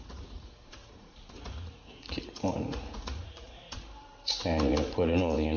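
Typing on a computer keyboard: a run of irregular key clicks, with a man's voice coming in briefly near the end.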